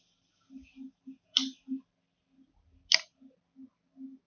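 Sharp clicks of a computer mouse, three of them about a second and a half apart, as line segments are clicked and dragged between anchor points.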